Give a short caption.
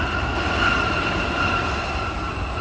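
Jet airliner's engines whining over a low rumble, the two-note whine sinking slowly in pitch as the aircraft passes.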